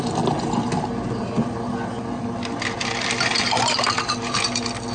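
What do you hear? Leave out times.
Water running into a tall glass, its pitch rising as the glass fills.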